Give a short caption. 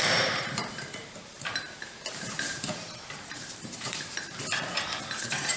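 Metal parts of a Victorian mechanical doorbell clinking, tapping and scraping as they are worked with a screwdriver: irregular small knocks.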